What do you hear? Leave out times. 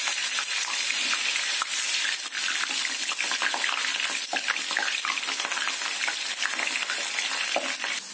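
Potato slices, wet from soaking in water, deep-frying in hot oil in a kadai: a dense crackling sizzle, with the wet slices making the oil spit.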